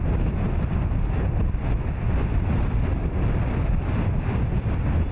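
Wind buffeting the camera microphone, a steady low rumble.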